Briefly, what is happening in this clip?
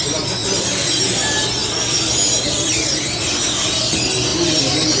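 Steady hiss and hum of commercial bakery machinery.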